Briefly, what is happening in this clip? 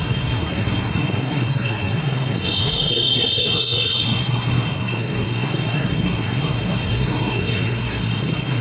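A steady low rumble of outdoor background noise.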